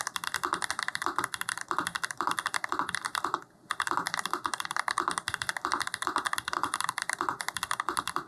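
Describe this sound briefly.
Custom mechanical keyboard fitted with lubed Ashkeebs Amethyst tactile switches (long-pole POM stems), typed on fast and continuously.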